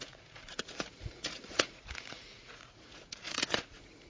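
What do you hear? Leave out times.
Plastic bag of mulch being handled and torn open.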